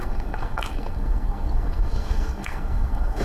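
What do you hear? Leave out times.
A man chewing a mouthful of roasted chicken close to a clip-on microphone, with scattered wet mouth clicks and smacks.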